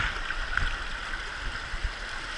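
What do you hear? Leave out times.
Mountain stream water rushing steadily over rocks and through a sluice box's riffles.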